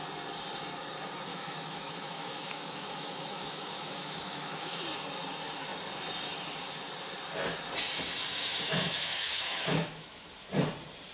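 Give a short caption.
GWR pannier tank steam locomotive starting away.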